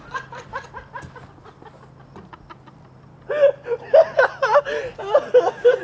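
Laughter: a few soft chuckles at first, then loud, rapid laughing from about three seconds in.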